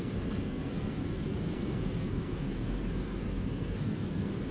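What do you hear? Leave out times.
Steady rush of river water spilling over a low-head dam. It is an even, unbroken noise, heaviest in the low range.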